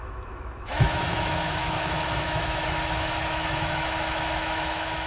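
Handmade model turbojet engine on its test stand, setting off abruptly about half a second in with a steady rush of air and a constant whine that does not change in pitch.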